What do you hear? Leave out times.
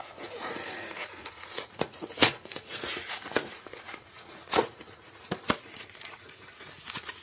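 Cardboard retail box being torn open by hand: rustling and tearing of the card, with several sharp snaps as the flaps and tabs give way.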